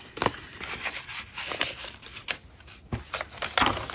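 Paper handling on a handmade journal: rustling, light swishes and small taps as a tag is slid into a paper page pocket and the pages are turned, with a brief cluster of crisp rustles near the end.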